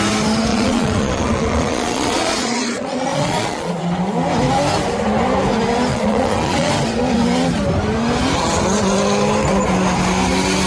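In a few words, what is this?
drift car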